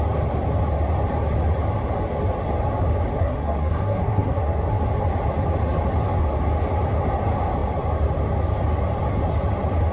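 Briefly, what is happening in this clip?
Steady running noise of a passenger train heard from on board as it travels at speed along an elevated track: an even rush of wheels on rail over a deep rumble, with no clear rhythm of rail joints.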